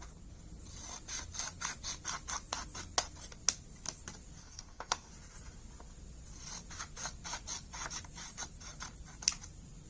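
Scissors cutting paper along a fold: two runs of quick snips, with a pause of about a second and a half between them.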